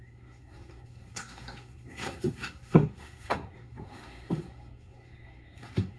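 Knife and hands knocking against a cutting board while fat is trimmed from a raw brisket: a string of short, irregular knocks, the loudest about two and a half seconds in, over a faint low hum.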